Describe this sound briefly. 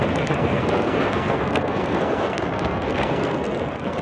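Strong storm wind buffeting the microphone over heavy surf breaking on a sandy beach: a loud, steady rushing noise that only eases a little now and then.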